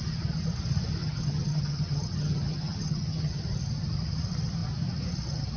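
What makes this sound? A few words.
engine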